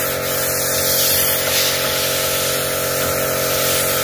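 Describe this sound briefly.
Compressed-air spray gun spraying PU polish.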